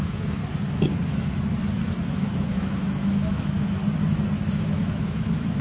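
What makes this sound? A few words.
insect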